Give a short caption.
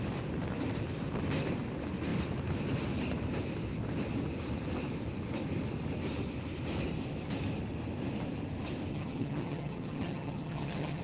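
Indian express passenger train running over a steel truss railway bridge, heard from aboard a coach: a loud, steady rumble with a continual clatter of wheel clicks.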